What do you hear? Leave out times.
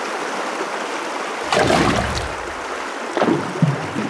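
Swift river current rushing steadily.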